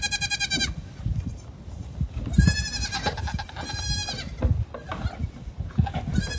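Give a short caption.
Goat kids bleating.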